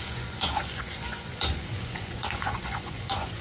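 Spatula stirring grated raw mango pickle through hot tempering oil in a pan. The oil sizzles with a steady hiss, and the spatula scrapes and knocks against the pan about once a second.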